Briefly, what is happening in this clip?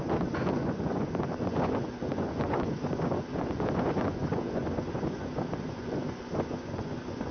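Oil rig machinery running loudly and steadily, with frequent metal knocks and clanks on the rig floor and a faint steady hum underneath.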